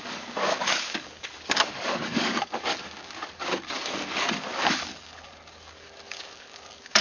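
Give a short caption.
Dry leaves from a mouse nest crinkling and rustling in irregular bursts as they are pulled out by hand from around a snowmobile's muffler.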